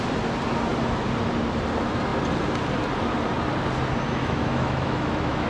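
Steady background noise of a large railway station concourse, an even wash with a faint low hum running under it.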